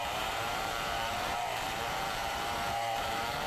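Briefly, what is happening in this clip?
Two Stihl chainsaws running at high revs together, ripping a timber beam lengthwise into boards, their engine pitches wavering against each other under load.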